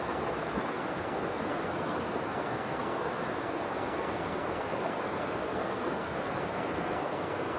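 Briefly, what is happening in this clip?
Fast, churning river water rushing over rapids: a loud, steady rush of water that holds even throughout.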